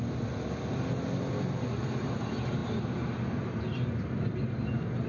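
Steady low rumble of engine and tyre noise from a car driving along a city street.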